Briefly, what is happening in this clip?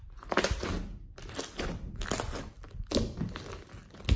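Thick slime being handled: stretched, folded and squeezed in the hands and pressed inside a plastic bag, giving irregular sticky squishes, pops and crinkles.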